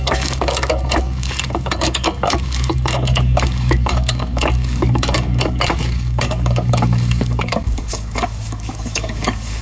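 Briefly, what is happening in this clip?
Metal clicks and clanks of a pipe wrench and a hydraulic floor jack being set against a steel T-post and the jack being pumped, many short irregular knocks.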